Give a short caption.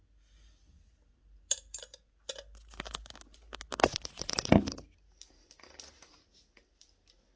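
Handling noise from a phone being picked up and repositioned.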